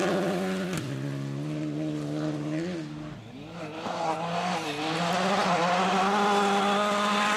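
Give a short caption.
Rally2 cars' turbocharged 1.6-litre four-cylinder engines at full throttle on a gravel stage, one car after another, revs climbing and dropping sharply with each quick gear change, with gravel hissing and crunching under the tyres.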